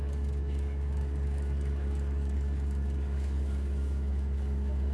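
Diesel train engine running with a steady low drone, heard from inside the carriage.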